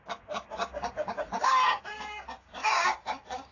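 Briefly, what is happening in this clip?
Domestic chickens clucking, with a rooster crowing several times in long, loud calls.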